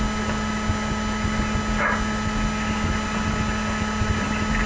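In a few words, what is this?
electrical hum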